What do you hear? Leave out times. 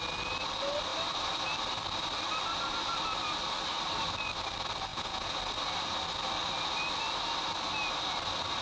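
Air rushing past a glider's cockpit canopy as a steady hiss, with the audio variometer's tone sliding slowly up and down in pitch as the glider climbs and sinks along the ridge. A steady high whine runs underneath.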